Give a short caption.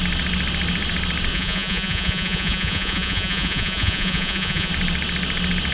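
Steady drone of an aircraft's engines heard from inside the cockpit: a constant low hum with several steady higher tones over it, unchanging throughout.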